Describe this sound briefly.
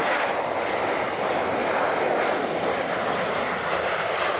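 Jet engines of a Boeing 737 airliner running loudly and steadily as the aircraft rolls along the runway.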